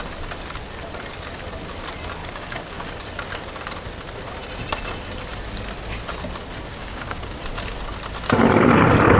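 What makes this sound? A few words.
thunder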